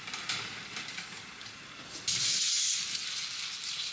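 A short hiss, about half a second long, a little over two seconds in, over faint room noise with a light knock near the start.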